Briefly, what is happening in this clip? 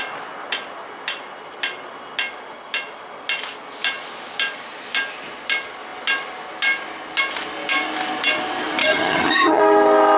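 South Shore Line electric commuter train passing a station platform. A steady run of sharp clicks comes closer together.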